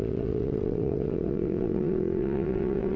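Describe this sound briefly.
Motorcycle engine running through an aftermarket prototype racing exhaust while under way, its pitch rising slowly and steadily as the bike gathers speed.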